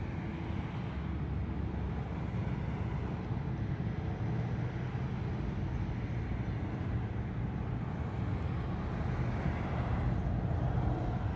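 Steady low rumble of outdoor street noise, with no distinct events; it swells slightly in the middle range about nine seconds in.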